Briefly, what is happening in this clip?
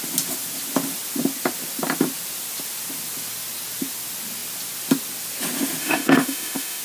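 Small Iwako eraser pieces being picked up and set down by hand on a tray and a cloth-covered table: scattered soft taps and light handling noises.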